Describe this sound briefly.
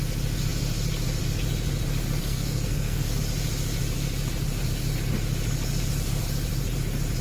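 Beef tenderloin steak frying in a pan over low heat: a steady sizzle over an even low hum.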